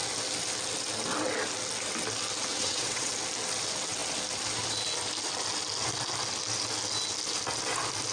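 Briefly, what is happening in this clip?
Pork steak and garlic frying in melted butter in a nonstick pan: a steady sizzle, with a few light knocks.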